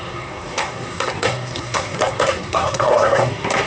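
Metal spoon clinking and scraping against the side of an aluminium pot while stirring tomato sauce, a run of irregular light taps starting about a second in.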